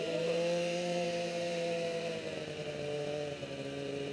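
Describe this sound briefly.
Snowmobile engine running under throttle, its pitch rising and falling as the rider accelerates and eases off.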